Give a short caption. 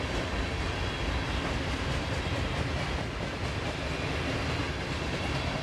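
Norfolk Southern mixed freight train's covered hopper cars rolling past: a steady, loud rumble and clatter of steel wheels on the rails.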